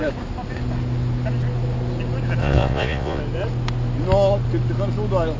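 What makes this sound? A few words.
motor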